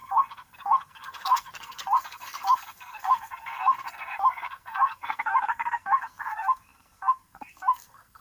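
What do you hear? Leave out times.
White-breasted waterhens calling.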